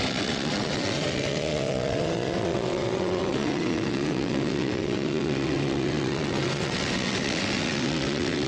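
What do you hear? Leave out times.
Ducati Monster 1200S's 1198 cc L-twin engine on track, revs climbing and falling with several gear changes, under steady wind and road rush.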